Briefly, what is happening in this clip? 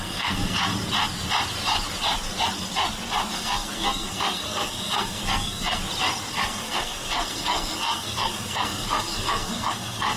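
LNER B1 class 4-6-0 steam locomotive No. 61341 working its train up the grade: an even rhythm of exhaust beats over a low rumble.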